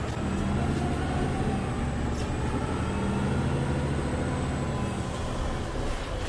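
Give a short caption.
MAN A22 Euro 6 city bus heard from inside the passenger cabin while under way.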